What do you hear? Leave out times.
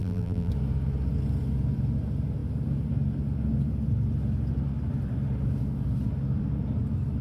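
Cabin noise of a moving minibus: a steady low engine drone and road rumble heard from inside the vehicle.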